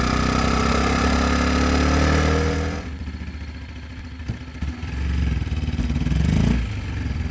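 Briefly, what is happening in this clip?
Blata 125 BXM supermoto's stock 125 cc four-stroke single-cylinder engine running at low revs, its note rising and falling with the throttle through several short runs.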